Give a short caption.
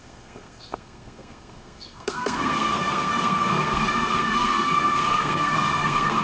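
A few light clicks.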